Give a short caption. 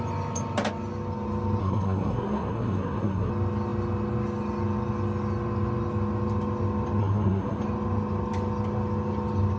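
Rubber hose extruder running with a steady machine hum of several layered tones.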